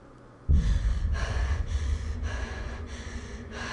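Horror movie trailer soundtrack starting: after a moment of near silence, a deep low rumble comes in suddenly under a second in and holds, with fainter airy pulses above it about twice a second.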